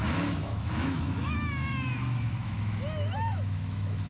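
Monster truck engine running with a steady low drone while the truck drives over and down off a row of crushed cars. Rising and falling high-pitched sounds lie over it.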